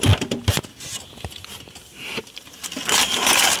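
Handling noise from connecting cables at the back of a desktop PC: a few light clicks and knocks, then a louder rustling scrape near the end.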